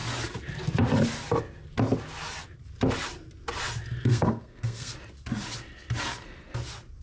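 Stiff-bristled hand brush sweeping leftover molding sand across a flat surface in repeated scrubbing strokes, about one a second, with a few sharper knocks among them.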